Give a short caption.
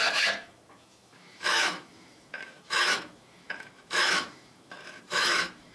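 Hand file rasping across the 5160 steel of a forged tomahawk head, doing decorative file work. It comes in runs of quick back-and-forth strokes broken by short pauses.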